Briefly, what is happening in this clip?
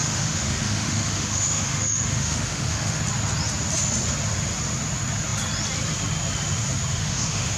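Steady outdoor background noise: a low, even rumble with a faint high hiss above it, and a few brief rising high sounds.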